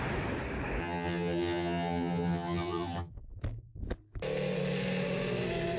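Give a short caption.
Racing quadcopter's brushless motors and propellers whining, heard through the camera mounted on the quad, over a rush of wind.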